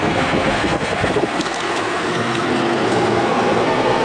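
Steady rushing cabin noise inside a car being driven, with a few sharp clicks in the first second and a half.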